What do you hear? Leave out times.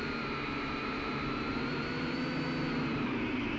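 A drone's electric motors and propellers whining steadily as it flies, recorded on the drone itself.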